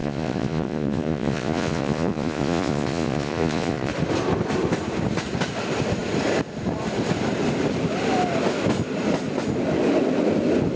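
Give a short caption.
Passenger train running at speed, heard through an open carriage window: a steady rumble of the wheels on the track with occasional clicks over the rail joints.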